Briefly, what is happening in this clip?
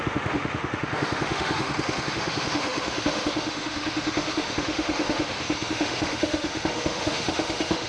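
Single-cylinder stationary diesel engine running steadily with a rapid, even chugging, driving a circular saw that rip-cuts coconut-trunk wood into planks.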